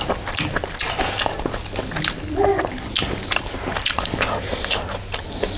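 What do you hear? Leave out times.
Close-miked chewing of a mouthful of curried boiled egg: soft wet mouth clicks and smacks, coming irregularly.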